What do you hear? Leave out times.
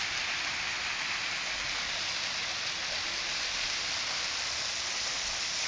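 Water pouring over an artificial rock waterfall and splashing into a pool: a loud, steady rushing hiss.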